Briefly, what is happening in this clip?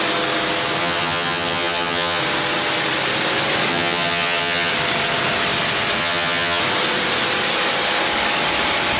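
Kärcher home pressure washer running, its jet of water blasting onto stone paving slabs with a steady loud hiss over the pump's steady hum.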